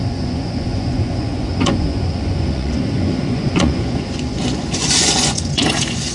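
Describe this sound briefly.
Brake bleeding at a rear caliper while the brake pedal is pumped in short strokes.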